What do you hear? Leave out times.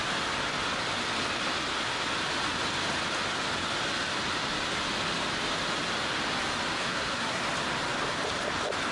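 Steady rushing noise of a Glasgow Subway train running through the tunnel.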